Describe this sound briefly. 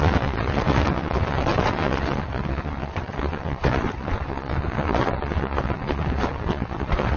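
Wind rushing over a microphone held out of a moving LHB passenger train, over the train's steady running noise on the rails.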